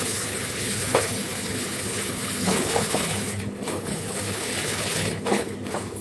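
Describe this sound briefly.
Industrial sewing machine: its motor hums steadily, and the machine stitches in several fast runs.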